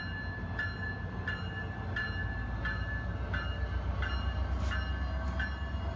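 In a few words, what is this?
diesel locomotive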